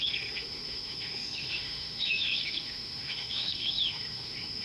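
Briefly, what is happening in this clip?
Birds chirping in quick, short, repeated high calls, several overlapping, over a continuous steady high-pitched whine.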